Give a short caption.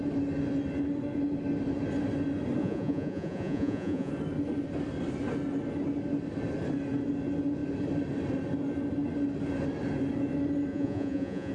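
Freight train of coal gondolas rolling through a grade crossing, its wheels clacking over the rail joints. A steady ringing tone from the active crossing's bell runs over the rumble, holding the same pitch throughout.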